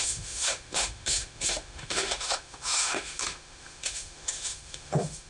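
A tarot deck being shuffled by hand: a run of light, crisp card snaps about two a second. Near the end come two louder slaps as cards are laid down on the table.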